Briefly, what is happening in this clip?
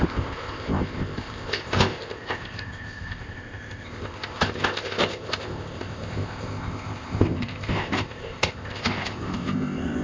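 2012 Peterbilt 320 natural-gas garbage truck with an Amrep automated side loader. The engine revs up and down to drive the hydraulic arm, the arm grips a cart, lifts and dumps it with a run of sharp clanks and bangs.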